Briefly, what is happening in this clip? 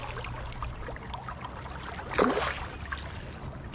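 River water running steadily.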